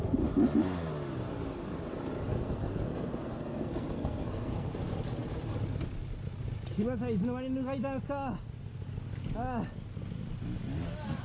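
Off-road motorcycle engine revving up and down sharply about half a second in, then running steadily under load. A voice breaks in with short bursts in the second half.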